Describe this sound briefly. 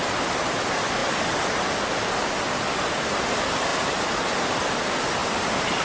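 Tsunami floodwater rushing steadily: an even, unbroken noise of moving water.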